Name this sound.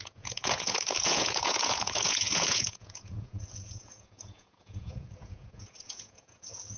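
plastic wrapping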